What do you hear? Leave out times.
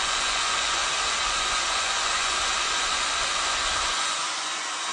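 Electric hot-air gun blowing steadily while heating plastic to melt it, a continuous hiss with a faint whine.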